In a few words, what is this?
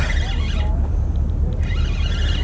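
fishing reel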